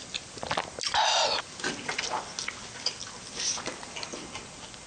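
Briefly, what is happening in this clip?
Close-up chewing and crunching of a Korean home-cooked meal, with scattered sharp clicks of chopsticks and a spoon against bowls.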